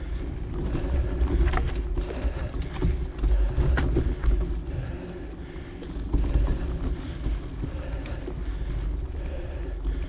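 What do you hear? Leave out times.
Mountain bike rolling fast along a dirt singletrack: a steady low rumble of wind on the camera microphone, with tyre noise and scattered rattles and clicks from the bike over the rough trail.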